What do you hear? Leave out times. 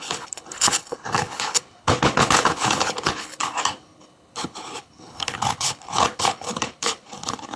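Sheets of paper being handled, cut with scissors and folded: an irregular run of rustling, crinkling and sharp snips.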